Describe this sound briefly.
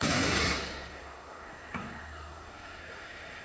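Hammer blows on a steel drift set on a BMW E39 rear wheel hub and bearing, each metal strike ringing briefly. A few scattered blows come first.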